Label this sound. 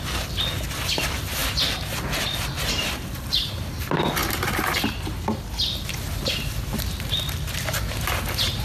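bird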